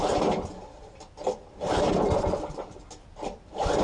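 Tecumseh lawn mower engine pull-started three times, about two seconds apart, each pull of the recoil starter cranking it over with a short rasping rattle. On the third pull near the end it fires and keeps running on fuel squirted into the cylinder, the tank still empty.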